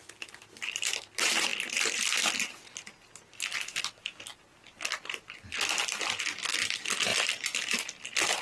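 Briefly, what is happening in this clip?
Irregular crinkling and rustling with scattered clicks, coming and going in louder stretches: something dry or papery being handled close by.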